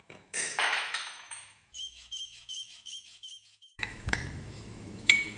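Hand metalworking on brass fittings: a ringing metallic scrape, then a small file stroked over a brass strip clamped in a bench vise, about three strokes a second with a ringing note. After a cut come a few sharp metallic clicks.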